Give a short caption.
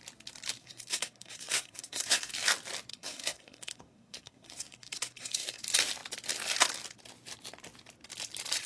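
Plastic box wrapping and foil-wrapped trading-card packs crinkling and tearing as a hobby box of cards is opened and its packs handled, in irregular rustles.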